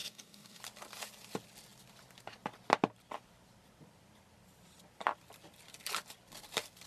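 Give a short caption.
Plastic shrink wrap being torn and peeled off a boxed CD album: irregular crinkling and crackling in clusters, with a few sharper snaps.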